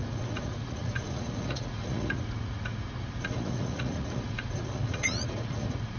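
A clock ticking steadily, a bit under two ticks a second, over a low steady hum. About five seconds in comes a brief, louder sound rising sharply in pitch.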